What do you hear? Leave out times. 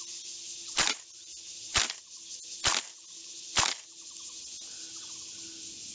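VFC HK416D Gen2 gas blowback airsoft rifle fired in semi-auto, single shots.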